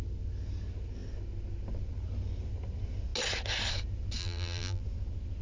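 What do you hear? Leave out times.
Steady low rumble.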